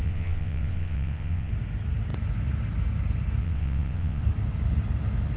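Steady low rumble with no rhythm or tones, such as wind buffeting the microphone or distant traffic would make.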